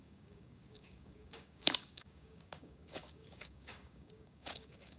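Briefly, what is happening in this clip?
Thick white basic slime with glitter and fimo slices being squeezed, poked and stretched by hand, giving scattered short sticky pops and crackles.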